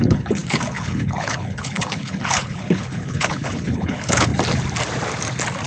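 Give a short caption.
A small fishing boat's engine running steadily, with water sloshing and splashing along the hull and scattered knocks and splashes as fish are hauled in over the side on a hand line.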